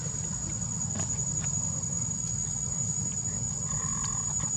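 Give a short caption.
Insects droning steadily in one unbroken high-pitched whine, over a low steady rumble, with a faint click now and then.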